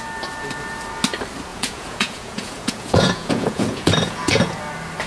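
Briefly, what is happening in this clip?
Hands kneading dough in an enamel bowl.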